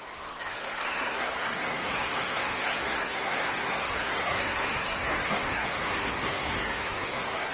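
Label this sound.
audience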